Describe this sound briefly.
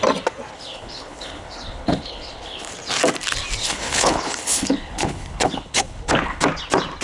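Cleaver chopping onion on a wooden cutting board.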